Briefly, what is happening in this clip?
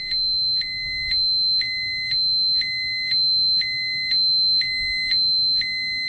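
Radiation dosimeter alarm.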